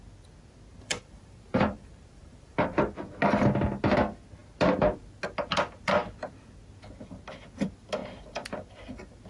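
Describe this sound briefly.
Precision screwdriver working small screws out of the metal miner housing: irregular light clicks and scrapes of the bit in the screw heads, with a few louder knocks as the parts are handled.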